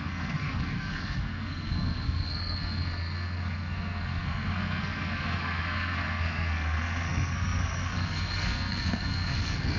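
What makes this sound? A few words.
tractor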